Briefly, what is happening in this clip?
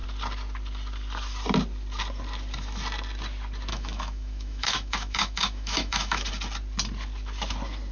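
Cloth scrubbing and rubbing the plastic case of a 1960s HMV Sprite transistor radio, working at scratches and dirt. Quick scratchy ticks come as the cloth and fingers pass over the ribbed front grille, busiest in two spells, with a low steady hum underneath.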